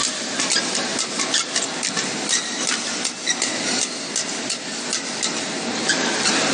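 Badminton rackets striking shuttlecocks in a pre-match knock-up: sharp, irregular hits about three a second over steady hall noise.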